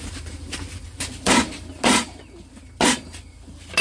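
Four sharp, hard knocks, each with a brief ring-off. They come at uneven intervals of about half a second to a second, and the last is a little quieter. A faint low hum sits underneath.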